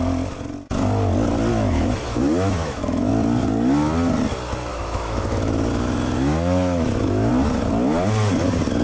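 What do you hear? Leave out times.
Enduro dirt bike engine revving up and down over and over as the throttle is worked on a rough trail.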